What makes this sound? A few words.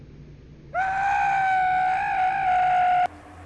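scream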